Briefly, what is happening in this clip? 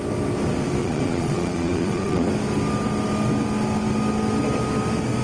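Loud running noise of a Meitetsu 6000 series electric train in motion: a steady din of wheels on rail under a humming whine from the traction motors and gears.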